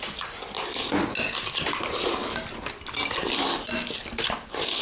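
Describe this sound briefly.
Metal forks scraping and clinking irregularly against ceramic plates and bowls as two people eat as fast as they can.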